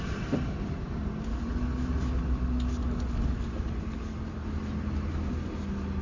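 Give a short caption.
Cabin sound of a 2008 Blue Bird All American rear-engine CNG school bus on the move.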